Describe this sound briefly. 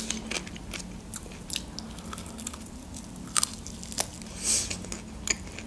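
Close-miked chewing and biting of grilled shashlik meat, with frequent short wet mouth clicks and smacks.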